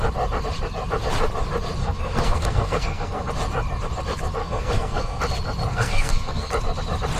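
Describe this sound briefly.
An old dog panting fast and steadily.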